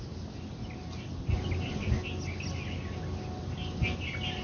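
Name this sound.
bird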